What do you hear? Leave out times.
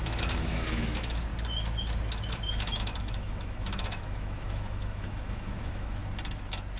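Engine and road noise heard from inside the cabin of a small vehicle being driven, a steady low rumble with frequent light knocks and rattles.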